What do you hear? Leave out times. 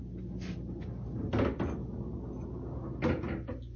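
Pool balls: a sharp cue-tip click on the cue ball.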